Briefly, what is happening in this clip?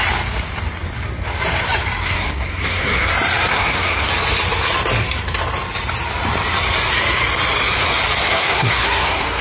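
Small battery-powered remote-control toy karts driving on concrete: a steady noisy whirr of motor and tyres, with a low rumble underneath throughout.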